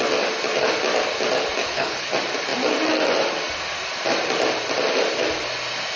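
Handheld electric mixer running steadily, its beaters whipping a thick tiramisù cream in a glass bowl.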